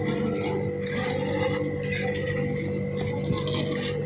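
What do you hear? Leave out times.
Flat metal spatula stirring milk in a metal kadai: faint, scattered scrapes and clinks against the pan, over a steady faint hum. The milk is being stirred continuously as it heats so that it does not stick to the pan.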